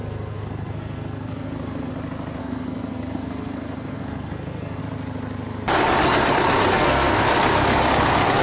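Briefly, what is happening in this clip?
A boat engine running steadily with a low hum.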